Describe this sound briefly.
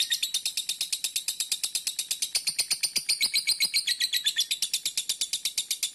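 Lovebird's long chattering trill (ngekek panjang).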